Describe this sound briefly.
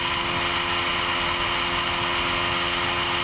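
Lambretta scooter with a Rayspeed Rapido 225 two-stroke kit cruising at a steady speed, its engine note holding even, with wind and road noise over a helmet-mounted microphone. The owner reckons the tune runs slightly rich as it comes onto the power jet, with a small misfire.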